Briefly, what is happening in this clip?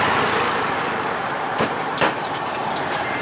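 Steady street noise of passing traffic, broken by three sharp knocks.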